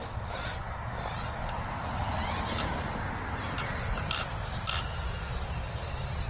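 FTX Ravine RC rock crawler's on-axle electric motor and gears whirring as it crawls over dirt. A few sharp clicks come about two and a half to four and a half seconds in.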